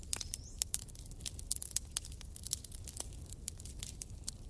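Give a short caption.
Bonfire of burning firewood crackling, with frequent irregular sharp pops and snaps over a low steady rumble.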